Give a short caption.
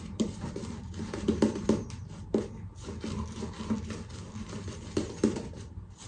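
Shaving brush swirling thick lather over a stubbled face: a faint, soft scratchy rubbing that stops briefly now and then.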